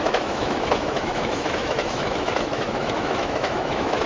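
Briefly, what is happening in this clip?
An Amtrak train led by a GE P32AC-DM diesel locomotive passes at speed.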